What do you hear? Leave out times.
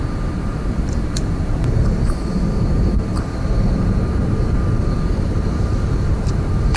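Steady low rumble of wind buffeting the microphone, with a few sharp clicks from handling a fishing rod and reel.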